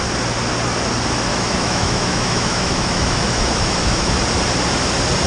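Steady rush of water pouring over a dam spillway into the river, an even noise with a low rumble that does not change.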